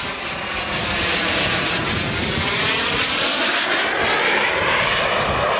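The PST 600R model jet turbine of a Falcon 120 RC jet flying overhead. A steady rushing whine grows louder about a second in, and its tone shifts as the jet passes.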